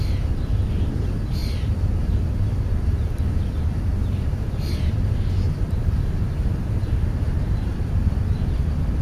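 Four short, high bird chirps, each falling quickly in pitch: two about a second and a half apart near the start, two more close together about four and a half seconds in. Under them runs a steady low rumble.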